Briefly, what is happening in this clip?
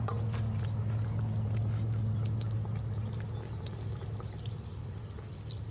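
Water poured into a large aluminium pot of pork leg and broth, with a metal spoon clinking and scraping against the pot, over a steady low hum.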